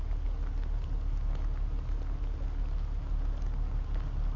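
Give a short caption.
Steady outdoor noise with a deep rumble and scattered faint ticks; the elk make no call.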